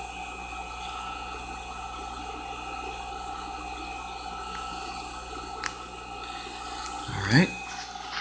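Steady background hum and hiss, with one faint click about six seconds in; no stitching is heard.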